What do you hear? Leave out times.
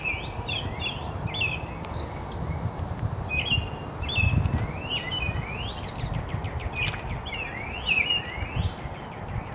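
Small songbirds chirping, with quick series of short chirps and rising whistled notes, over a low steady rumble.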